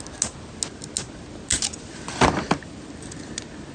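Small sharp clicks and taps of fingernails and fingers pressing plastic gem stickers onto a wooden lolly stick: about five separate clicks in the first two seconds, then a duller handling knock about two and a half seconds in, and faint ticks after.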